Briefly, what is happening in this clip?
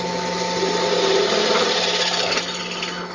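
JIB DP15VL floor-standing drill press running at 600 rpm, with a 10 mm twist drill cutting through the 4.5 mm wall of a steel pipe without trouble.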